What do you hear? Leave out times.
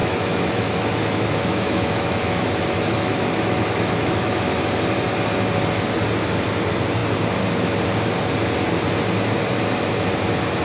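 Compressed air jetting from a blow gun through a dirty refrigeration condenser coil, a loud steady hiss as it blasts dust out of the fins. A faint steady hum of machinery runs underneath.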